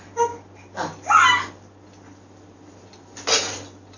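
A baby's short, high-pitched coos and squeals, a few separate sounds with pauses between, the loudest about one and a half seconds in and again near the end.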